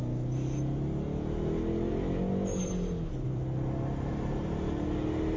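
Hyundai Veloster N's turbocharged 2.0-litre four-cylinder accelerating hard, heard from inside the cabin with the windows and exhaust valves closed. The pitch climbs, drops about two seconds in and climbs again. Short high-pitched hisses come from the HKS pull-type blow-off valve venting boost as the throttle eases.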